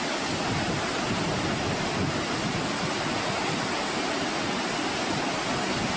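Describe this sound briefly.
Large waterfall: a loud, steady rush of falling water, with wind buffeting the microphone in an uneven low rumble.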